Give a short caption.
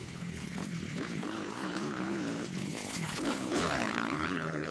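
Dirt bike engine revving, its pitch rising and falling again and again as the throttle is blipped.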